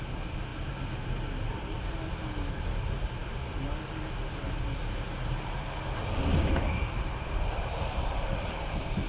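SBB Interregio passenger train running at speed, heard from inside the carriage: a steady rumble of wheels on rails, swelling louder for a moment about seven seconds in.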